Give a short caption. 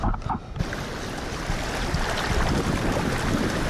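Shallow surf washing and foaming around the wader's legs, with wind buffeting the body-worn camera's microphone.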